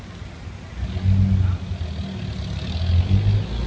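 A motor vehicle driving past: a low engine rumble comes in about a second in and holds, with a faint hiss of tyre noise swelling and fading over it.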